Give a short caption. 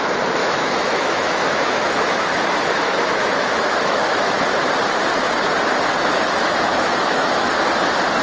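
Loud, steady rush of river rapids below a waterfall, an even hiss of tumbling water.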